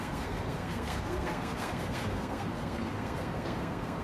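Microfibre cloth rubbing a fine cutting compound over a car's painted panel in a polishing motion: soft, irregular rubbing strokes over a steady room hum.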